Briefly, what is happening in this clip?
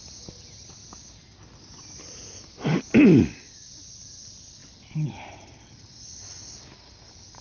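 A steady high-pitched insect chorus of summer crickets and katydids, with a few sharp clicks from pruning shears and handling of the budwood.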